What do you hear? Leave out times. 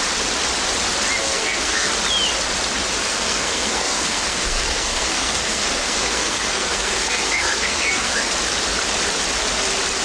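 Steady, even rushing hiss of outdoor ambience, rain-like in character. Short high chirps come in a few times over it.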